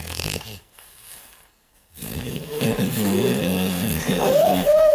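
A French bulldog breathing noisily through its short, flat nose while its muzzle is held and its nose is moisturized. The sound drops away for about a second near the start and then goes on, with a higher, rising-and-falling note near the end.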